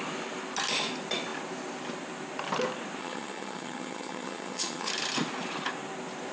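Short metal clicks and knocks from a wrench on the crankshaft bolt, turning a Honda B16A2 engine over by hand in small nudges to line up the timing marks. About half a dozen, in small clusters; the loudest comes about a second in.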